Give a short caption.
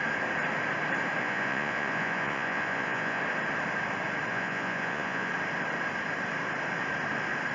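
Steady rushing of river water, an even unbroken noise with no distinct events.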